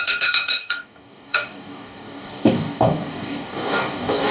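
A bowl tapped quickly, about eight ringing taps in the first second, as flour is knocked out of it into the mixing bowl, with one more tap a moment later. Two dull thumps follow as the bowl is set down on the table, and near the end comes the scraping of a spoon stirring flour into the yeast water.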